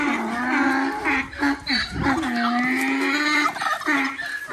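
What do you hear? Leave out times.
A donkey braying in long drawn-out calls while a dog barks at it in short yaps.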